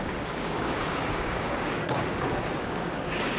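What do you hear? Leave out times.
Ice hockey rink sound: skate blades carving the ice as a steady wash.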